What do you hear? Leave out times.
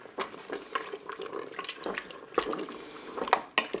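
A spoon stirring a creamy mushroom sauce in a Cookeo multicooker's inner pot, scraping and clicking irregularly against the bowl as the crème fraîche is mixed in.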